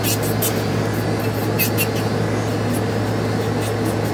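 Serio electric nail drill with a silicone polishing bit running very quietly: a faint steady hum, with light, irregular scratchy brushing as the bit skims a fingernail's surface.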